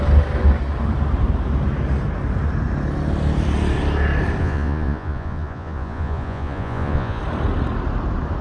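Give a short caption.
Road traffic.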